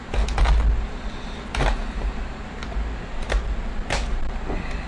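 Stiff plastic blister packaging being handled and pulled apart from its cardboard backing card, giving a series of sharp crackles and snaps.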